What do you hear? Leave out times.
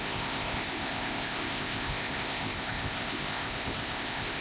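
Small woodland waterfall pouring steadily over a rock ledge into a shallow pool, with the stream rushing on over stones below it.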